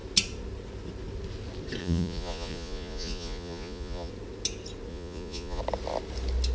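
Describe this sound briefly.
Parts of a diesel heater being handled and fitted back together during reassembly: scattered light clicks and clinks, with a few sharper knocks.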